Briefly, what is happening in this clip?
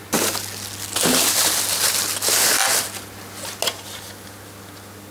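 Plastic bags and bubble wrap crinkling and rustling in bursts as packaging is handled and lifted out of a cardboard box, with a few light knocks, over a steady low hum.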